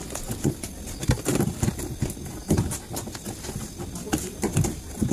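Irregular clicks and knocks of a washing machine's rubber drain-valve seal and plastic drain parts being handled.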